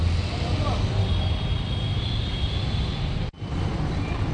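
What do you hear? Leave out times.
Busy city street traffic: a steady rumble of engines with a few short, high horn toots.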